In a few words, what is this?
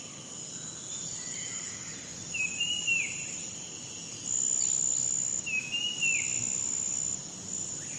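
bird and insects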